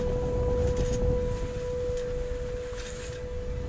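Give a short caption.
Wind buffeting the microphone and water rushing past a sailing yacht's hull under way, with scattered short flaps. Two steady tones sound in turn: a lower one briefly.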